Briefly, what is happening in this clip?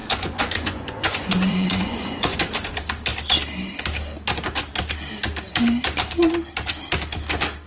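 Pencil writing on paper: quick scratching and tapping strokes.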